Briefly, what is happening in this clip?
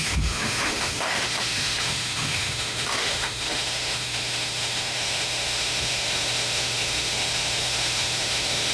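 Battery-powered Hot Wheels Speed Chargers toy cars racing round a plastic track, giving a steady hissing rattle full of small clicks.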